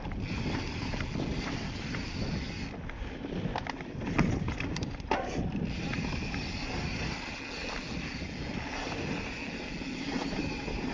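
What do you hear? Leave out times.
Yeti SB5 full-suspension mountain bike ridden down dirt singletrack: wind rushing over the microphone and tyres rolling on dirt.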